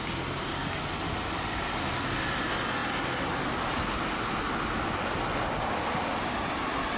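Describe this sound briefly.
Road traffic noise: a car passing on the street alongside.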